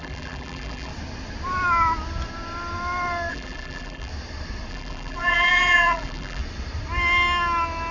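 A stray cat meowing three times: a long drawn-out meow about one and a half seconds in, a shorter one a few seconds later, and another long one near the end.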